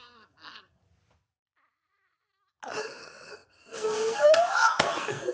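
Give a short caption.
A woman crying out, gasping and sobbing in distress in short bursts.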